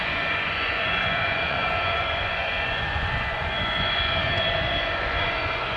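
Boeing 727-200's three Pratt & Whitney JT8D turbofans running at low taxi power: a steady high whine of several tones over a low rumble, with no spool-up yet.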